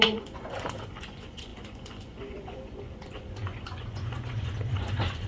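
Makgeolli poured from a plastic bottle into a metal makgeolli cup, the liquid running and splashing into the cup for a couple of seconds in the second half, after a few light clicks and taps from handling the bottle and cups.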